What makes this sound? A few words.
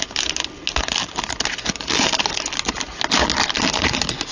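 card pack wrapper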